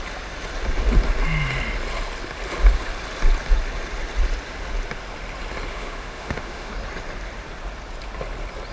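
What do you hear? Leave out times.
Kayak paddle strokes splashing through fast, shallow creek water, with the creek rushing over riffles underneath.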